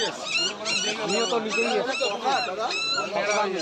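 A German Shepherd puppy whimpering and yelping in a rapid run of short, high-pitched cries, about three a second, with people talking.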